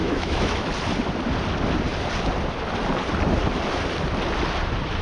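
Rushing, splashing water of a shallow river riffle around an inflatable kayak, with wind buffeting the microphone. The sound cuts off suddenly near the end into a duller rumble.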